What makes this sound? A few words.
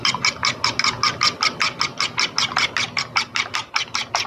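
egg beating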